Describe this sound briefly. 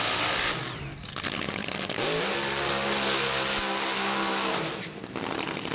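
Supercharged nitro-burning engines of front-engine AA/Fuel dragsters running at high revs.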